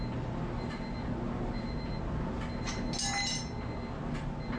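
Turbocharged Honda D16Y8 four-cylinder engine running steadily at idle. A short metallic clink sounds about two thirds of the way through.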